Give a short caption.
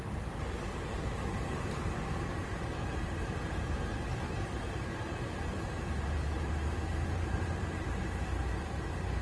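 Hot oil sizzling steadily in a large wok as battered banana pieces deep-fry.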